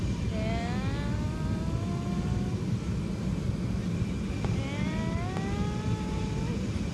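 Cabin noise of a Boeing 737 jet airliner on final approach, heard from a window seat beside the engine: a steady loud rumble, with a rising whine that comes twice, about half a second in and again near five seconds.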